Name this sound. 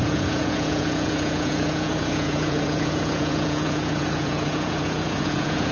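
crane engine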